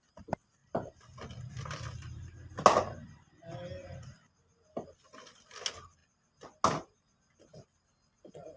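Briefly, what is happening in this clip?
Irregular sharp knocks and clacks, well over a dozen, from hard cricket balls being bowled, struck and handled in wheelchair cricket practice on concrete.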